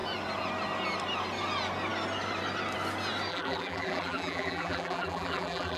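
A flock of gulls calling continually, many overlapping cries, over the steady low drone of a heavy machine's diesel engine working the rubbish.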